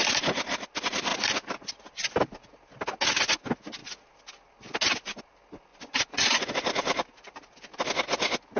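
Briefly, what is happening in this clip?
Pneumatic upholstery staple gun firing repeatedly in irregular runs of sharp shots, stapling upholstery to a wooden chair frame.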